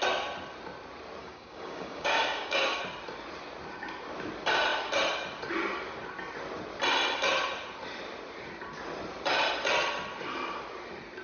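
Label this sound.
leg extension machine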